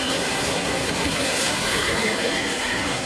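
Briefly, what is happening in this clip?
Double-stack intermodal container train's well cars rolling past: a steady, loud noise of steel wheels on rail, with thin, steady wheel squeals running through it.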